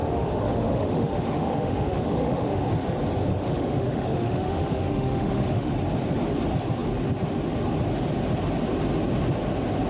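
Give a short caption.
Steady loud rumble of jet engine and rushing air heard inside the cockpit of a Blue Angels F/A-18 Hornet.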